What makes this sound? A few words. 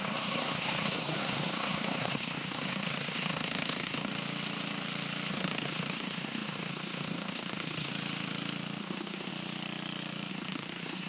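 lawn mower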